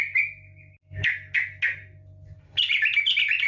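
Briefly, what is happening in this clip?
Yellow-vented bulbul singing loudly.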